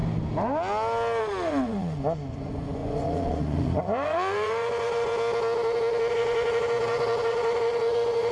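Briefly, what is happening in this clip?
Sport bikes at highway speed heard from a helmet camera, heavy wind noise over the engine.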